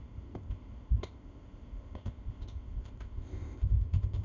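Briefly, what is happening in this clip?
Scattered faint clicks of a computer keyboard and mouse over a faint steady hum.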